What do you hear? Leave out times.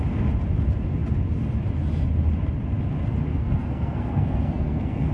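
Steady running rumble heard inside a Mark 3 passenger coach of an InterCity 125 (HST) travelling at speed: wheels on the rails and the coach body vibrating, even throughout.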